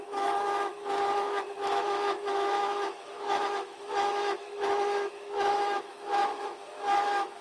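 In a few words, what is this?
slitting saw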